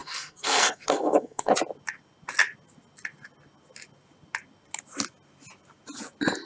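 A plastic tray of diamond-painting rhinestone drills rattling and scraping as it is moved, then sparse light clicks of metal tweezers picking drills out of the tray and setting them on the design.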